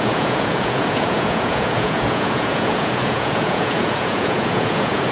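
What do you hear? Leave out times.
Steady rush of a flowing river with a continuous high-pitched insect drone over it.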